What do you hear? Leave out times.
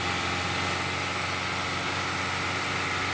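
Fuel-injected car engine brought up from idle to a fast idle of about 2500 rpm by hand at the throttle.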